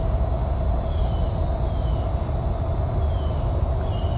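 Outdoor background noise: a low, uneven rumble with faint short high chirps, each falling slightly in pitch, recurring about once a second.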